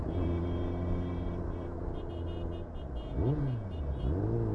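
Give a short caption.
Kawasaki ZX-10R's inline-four engine under way at low speed in traffic, its pitch climbing as it pulls and dropping at each gear change, several times over.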